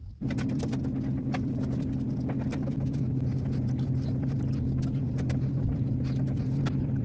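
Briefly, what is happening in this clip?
Steady low machine hum that starts and stops abruptly.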